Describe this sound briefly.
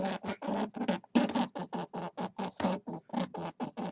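A rabbit grooming itself.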